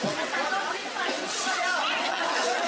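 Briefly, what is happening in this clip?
Many people talking at once: overlapping chatter of several voices, none standing out.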